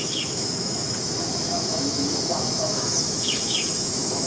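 Steady high-pitched drone of insects, with short paired chirps twice, near the start and about three and a half seconds in.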